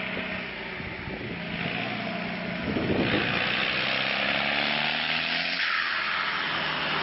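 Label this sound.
tractor engine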